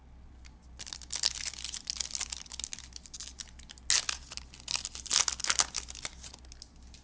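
Foil wrapper of a Panini Prizm football card pack crinkling and tearing as it is ripped open by hand and the cards are pulled out. It starts about half a second in and goes on in a dense run of crackles.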